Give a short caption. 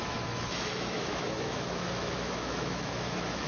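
A steady mechanical drone with a low hum.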